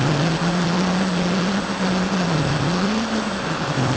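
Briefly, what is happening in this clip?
Brushless electric motor and 7x6 propeller of a Skywalker FPV plane in flight, heard over steady wind rush, its pitch rising and falling again and again as the throttle changes.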